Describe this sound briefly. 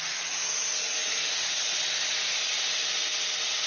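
Small angle grinder with a thin cutting disc slicing through rusted sheet steel at the base of a Land Rover door pillar. It runs loud and steady, its pitch wavering as the disc bites.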